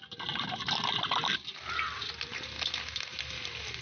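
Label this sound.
frying oil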